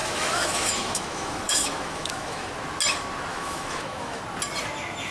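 Metal spatula and flat scraper scraping and tapping on a round cast-iron crepe griddle as a crepe is folded: several short, sharp scrapes and clinks over steady background noise.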